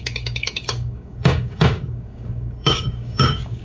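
Metal fork beating an egg in a small glass bowl: fast, even clicking that stops about a second in. Then come four sharp clinks of the fork against the glass, the last two ringing.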